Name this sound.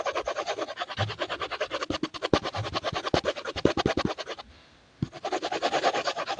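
coloured pencil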